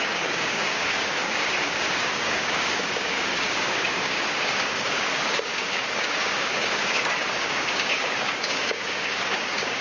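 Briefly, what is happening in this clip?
Heavy rain mixed with hail falling steadily, an even rushing hiss.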